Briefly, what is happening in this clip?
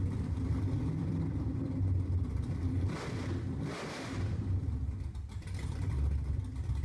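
Chevrolet Camaro Z28's V8 engine running at a loud, slightly uneven idle just after being started, with two brief revs.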